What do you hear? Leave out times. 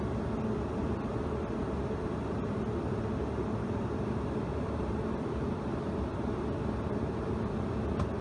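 Steady cabin noise inside a Bombardier CRJ-200 jet in flight: an even drone of its twin rear-mounted turbofans and rushing airflow, heaviest in the low range with a faint steady hum.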